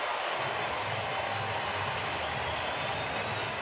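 Baseball stadium crowd cheering steadily, the home crowd's reaction to a game-tying hit.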